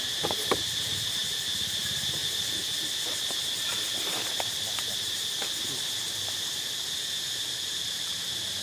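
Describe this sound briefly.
Steady, high-pitched chorus of insects droning without a break, with a few light clicks scattered through it.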